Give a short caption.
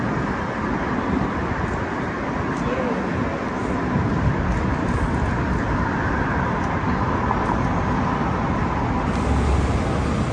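City street traffic noise, a steady wash of passing cars.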